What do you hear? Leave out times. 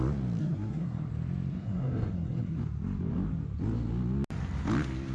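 Kawasaki KLX110RL pit bike's small single-cylinder four-stroke engine, revving up and down again and again.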